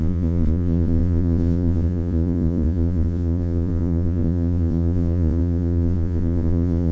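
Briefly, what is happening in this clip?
Airbus A319 cabin noise during the landing roll: a loud, steady rumble of the wheels on the runway and the engines. A faint tone slowly falls in pitch as the aircraft slows.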